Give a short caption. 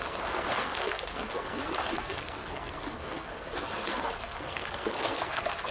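Aquarium aeration.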